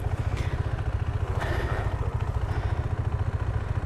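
Adventure motorcycle engine running steadily at low revs with an even throb as the bike is ridden slowly along a muddy dirt trail. A short hiss comes about one and a half seconds in.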